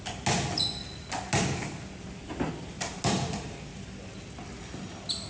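A volleyball being kicked and bouncing on a tiled floor: a string of sharp thuds about a second apart, the loudest about three seconds in. Two short high squeaks, about half a second in and near the end.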